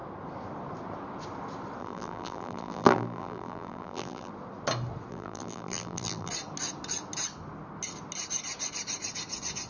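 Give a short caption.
A fine file scraped in quick back-and-forth strokes across a freshly quench-hardened carbon-steel knife blade, the file test of whether the hardening took.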